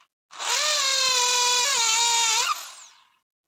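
Corded electric drill running with its bit in a wooden log: a steady whine that starts about half a second in, dips a little in pitch near the middle, and cuts off shortly before three seconds in, spinning down.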